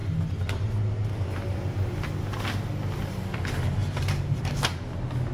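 A folded paper instruction leaflet being unfolded and handled, crinkling and rustling in short irregular crackles, over a steady low hum.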